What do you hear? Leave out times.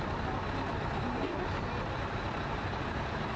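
Steady rumble of heavy road vehicles and traffic, with voices faintly in the background.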